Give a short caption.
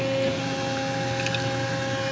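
Hydraulic press running.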